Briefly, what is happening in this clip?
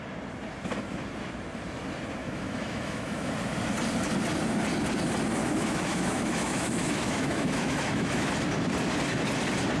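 Freight train of tank wagons hauled by an E182 electric locomotive rolling past, the wheels clicking over the rail joints.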